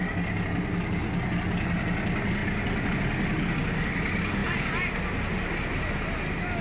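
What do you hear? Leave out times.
A diesel locomotive passes close by hauling a passenger train.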